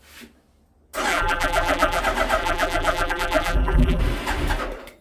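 Suzuki Hayabusa's inline-four engine being cranked on its electric starter for about four seconds, in an even, rapid rhythm, on its first start attempt after two years standing. There is a louder, deeper surge near the end as it tries to fire, but it does not settle into running.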